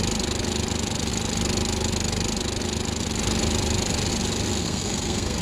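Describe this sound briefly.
A steady mechanical running noise, like a motor, with a low hum under a broad whir.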